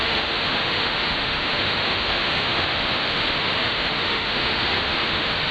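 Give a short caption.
Shortwave receiver static: a steady hiss from an SDR in synchronous AM mode tuned to 17640 kHz, cut off above about 4.5 kHz by the receiver's filter.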